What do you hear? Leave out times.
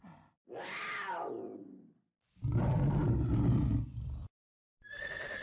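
A string of separate animal calls, cut one after another.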